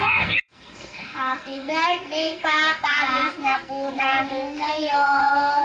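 A young child singing softly: a single high voice carrying a tune, with longer held notes toward the end.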